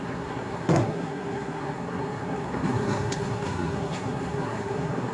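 Handling noise on a motorcycle's aluminium engine case: one sharp knock about a second in, then a few faint small clicks over a low steady background hum.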